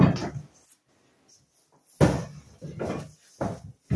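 Large thin wooden board sheets being handled and shifted, with knocks and flexing rumbles as they bump and wobble. A short burst comes at the start, then a pause of over a second, then several short bursts from about two seconds in.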